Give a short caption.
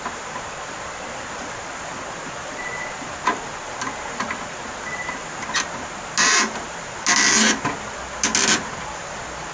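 Scattered clicks, knocks and scrapes of hand tools and stiff wire as wires are fastened under the terminal screws of a circuit breaker in an electrical sub panel.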